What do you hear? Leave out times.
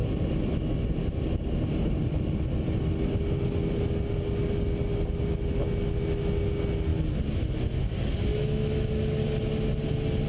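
Loud wind and water rush from a 2004 Seaswirl 2101 Striper under way, with the drone of its Yamaha 150 HP V6 outboard showing through.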